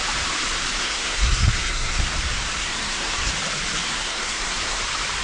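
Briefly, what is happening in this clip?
Steady rushing outdoor ambience, an even hiss with no distinct events.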